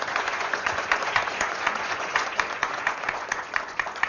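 Audience applauding: a dense run of many hand claps that starts to die away at the very end.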